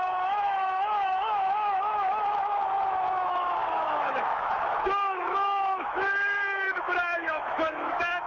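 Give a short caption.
Argentine radio football commentator's drawn-out goal cry.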